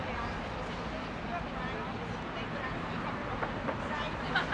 Donegall Square N, Belfast, UK - Belfast City Hall
Recording of more locals and visitors passing at the junction that intertwines city centre, daily shopping, and commuters. There is a lot more chatter in the nearby area as people are heading home due to the new Lockdown 2 in Belfast beginning.
Northern Ireland, United Kingdom, 16 October 2020